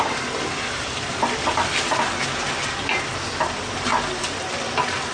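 Wooden spatula stirring thick chana dal with spinach in a steel kadai, with irregular scrapes and knocks against the pan over a steady sizzle from the hot pan.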